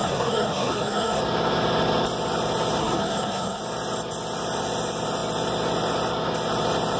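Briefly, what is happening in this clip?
An air compressor runs loudly.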